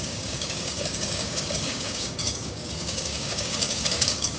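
Wire whisk beating a wet batter of mashed banana, sugar, eggs and oil in a glass bowl: a fast, steady clatter of the wires against the glass.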